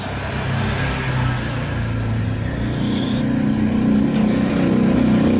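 A motor vehicle engine running with a steady low hum, growing gradually louder.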